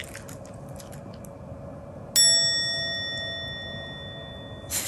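A single bell-like ding about two seconds in, several ringing tones at once that fade slowly over nearly three seconds.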